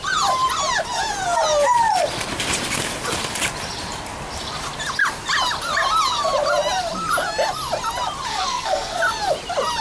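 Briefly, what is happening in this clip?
A litter of 34-day-old Entlebucher Mountain Dog puppies whining and yipping, many short falling whines overlapping one another.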